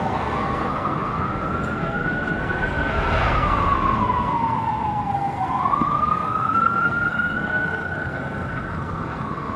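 Emergency vehicle siren wailing, its pitch slowly rising and falling in long sweeps of about three seconds each, over low street noise.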